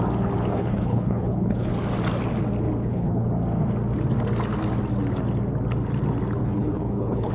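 A steady engine drone, unchanging, with a few faint clicks.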